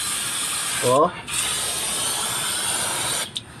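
Aerosol brake cleaner spraying in a steady hiss onto a rear brake hub and backing plate, washing off brake dust; the spray pauses briefly about a second in and stops near the end.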